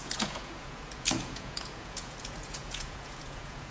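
Light clicks and taps of a fingertip on a smartphone's glass touchscreen as a SIM PIN is tapped in, with hand contact on the tabletop; about a dozen sharp ticks over three seconds, the loudest about a second in, then they stop.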